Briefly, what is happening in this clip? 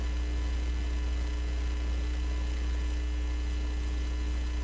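Steady low electrical hum with faint hiss and a few thin constant tones above it, unchanging in level.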